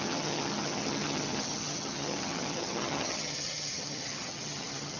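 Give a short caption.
Steady din of steel drum production-line machinery: a dense, even hiss over a low rumble.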